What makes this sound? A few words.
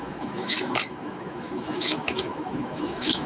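trading cards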